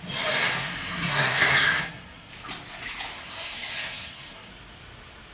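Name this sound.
bucket water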